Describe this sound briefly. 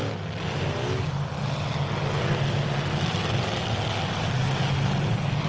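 Several demolition derby cars' engines running hard, revving up and down over and over as the cars maneuver, with sharp crunching bangs of car-on-car hits several times.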